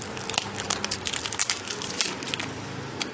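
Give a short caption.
Crinkling and clicking of cosmetic product packaging being handled, many small irregular crackles and ticks, over a steady low hum.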